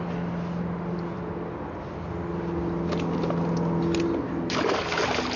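A steady low hum with a few faint sloshes of water, then a loud splash of under a second near the end as a small pike is let go in the shallows.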